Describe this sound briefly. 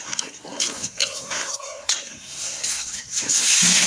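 A metal spoon stirs and scrapes cooked rice and greens around a pan, with wet mixing noises in two louder spells.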